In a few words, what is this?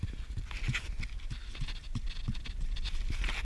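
footsteps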